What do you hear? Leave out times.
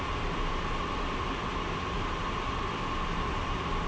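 Steady in-flight cabin noise of a small aircraft: a constant drone of engine and airflow.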